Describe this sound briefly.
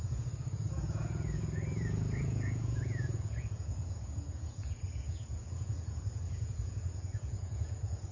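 Outdoor field ambience: an uneven low rumble.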